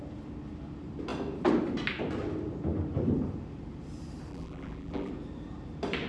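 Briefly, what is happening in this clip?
Billiard balls clacking on a pool table during a nine-ball match: a few sharp knocks.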